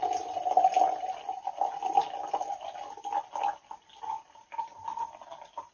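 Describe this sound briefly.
Coffee poured in a steady stream from a carafe into a glass bottle of ice and water.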